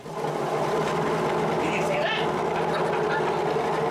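Stirricane bucket-lid mixer's small electric motor switched on and running at a steady speed, a steady hum that starts about a quarter second in.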